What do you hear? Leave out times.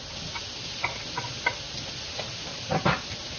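Sliced onions sizzling in oil in a nonstick skillet, stirred with a wooden spatula that knocks and scrapes against the pan in scattered sharp clicks.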